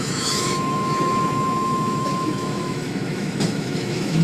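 Automatic car wash heard from inside the car's cabin: a steady hiss of water spray and cloth brush strips rubbing across the body and windows. A thin steady whine runs under it and stops about three seconds in.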